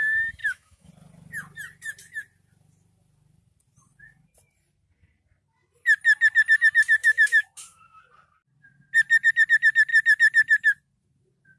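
Caged iora (sirtu) calling: a short whistled note and a few quick chips, then two fast trills of about nine clipped, repeated notes a second, each lasting about a second and a half.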